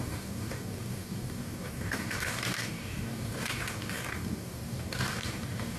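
Three short clusters of light, sharp clicking, about a second and a half apart, over a low steady background hum.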